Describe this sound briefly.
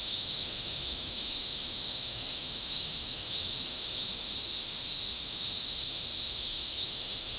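A loud, steady, high-pitched cicada chorus that swells and fades gently throughout.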